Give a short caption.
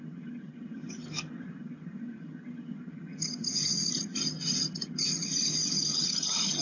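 A pen drawing a line on paper along the edge of a paper strip: a few faint clicks.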